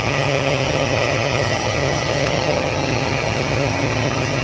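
JCB tracked excavator's diesel engine running steadily under load while it digs and loads soil, a constant low drone with a noisy hiss over it.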